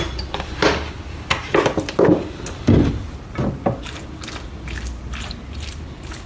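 A metal spoon clicks down, then raw marinated chicken strips are turned by hand and with a fork in a dish: soft wet squishes and light clicks at irregular moments, fainter and sparser in the second half.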